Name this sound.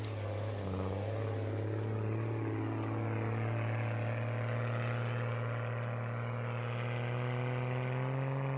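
car engine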